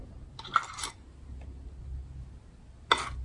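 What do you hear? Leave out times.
Metal spoon clinking and scraping against a glass bowl and glass baking dish as a thick cinnamon topping is spooned out in dollops.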